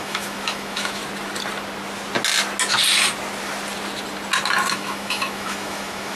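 Handling a DQ542MA stepper driver's metal case with its cover screws out: a few light clicks, then two short bursts of metal clatter, about two and a half seconds in and again about four and a half seconds in, as the case is set down and its cover is lifted off.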